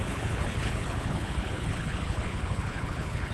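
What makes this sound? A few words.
outdoor ambience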